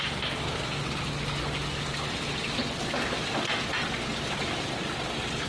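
Water running steadily from hoses into fish holding tanks, with a few short splashes as a dip net goes into the water to scoop bait shiners.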